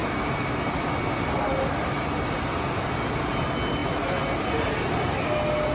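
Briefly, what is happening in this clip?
New York City subway train at an underground station platform, a steady rumble.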